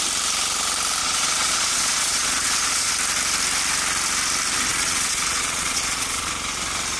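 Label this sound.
concrete mixer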